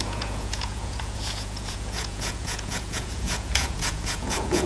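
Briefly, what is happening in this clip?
Pastel pencil scratching across Pastelmat paper in rapid, regular short strokes, hatching a fur base layer.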